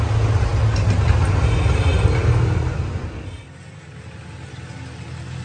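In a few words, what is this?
engine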